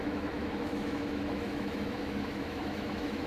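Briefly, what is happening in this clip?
Diesel truck engines running with a steady, unchanging drone and rumble inside a ferry's enclosed vehicle deck.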